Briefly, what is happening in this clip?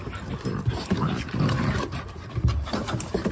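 Three dogs, a French Bulldog, a Rat Terrier and a Mudi, play-fighting roughly: panting and scuffling.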